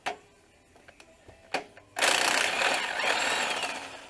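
Power impact wrench running for about two seconds, spinning out one of the 17 mm engine-mount bolts, then winding down. It comes after two sharp clicks of the tool on the socket.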